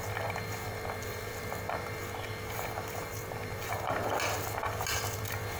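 Fingers mixing chopped onion, green chilli, curry leaves and coriander on a ceramic plate: faint rustling with scattered light clicks against the plate, and a few sharper clicks near the end.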